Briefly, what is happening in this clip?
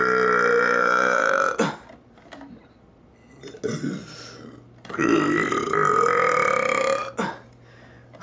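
A man burping over and over.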